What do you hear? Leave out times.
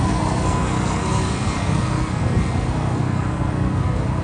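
An engine running steadily at one constant speed, a low hum that does not rise or fall.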